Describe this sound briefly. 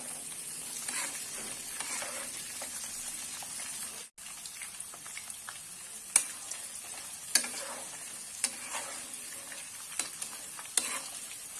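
Kabau beans frying in hot oil in a wok with a steady sizzle. A spatula scrapes and clacks against the pan at irregular intervals as the pieces are stirred.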